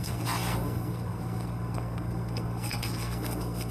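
Two small, sharp metal clicks about three seconds in, from burr screws and a screwdriver being fitted into a DF64P grinder's metal burr carrier, after a faint rustle of handling. A steady faint low hum runs underneath.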